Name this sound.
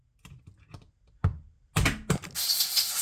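metal tools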